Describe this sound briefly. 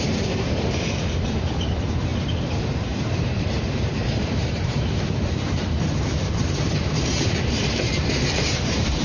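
Freight train cars rolling past at trackside: a steady low rumble of steel wheels on the rails, with irregular clicking as the wheels pass over rail joints.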